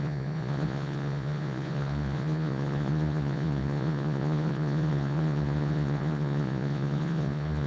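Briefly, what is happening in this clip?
Small quadcopter's electric motors and propellers in flight, heard from its onboard camera: a steady hum with a strong single pitch and a noisy rush of propeller wash over it.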